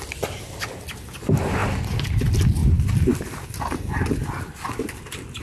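Thoroughbred horse's hooves beating on dirt as it trots and canters around a pen. A louder, low-pitched sound starts suddenly about a second in and lasts nearly two seconds.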